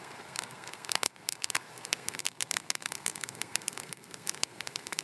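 Wood fire crackling, with irregular sharp pops over a steady hiss.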